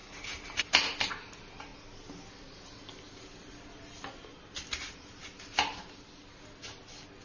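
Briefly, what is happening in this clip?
Kitchen dishes and utensils being handled: scattered sharp knocks and clinks.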